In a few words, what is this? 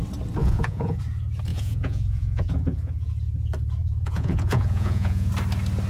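towed car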